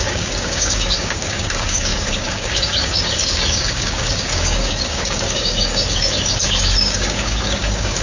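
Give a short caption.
Small garden fountain trickling water from its basin into a tub, with young European goldfinches twittering over it again and again.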